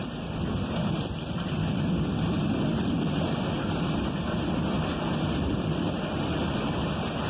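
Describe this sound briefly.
Thunderstorm: steady rain with long, rolling rumbles of thunder.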